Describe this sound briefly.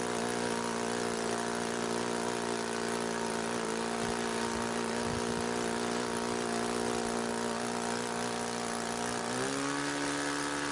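Model aircraft engines running on a test stand with propellers.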